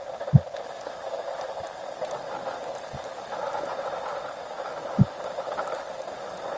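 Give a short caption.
Underwater ambience heard through a camera housing.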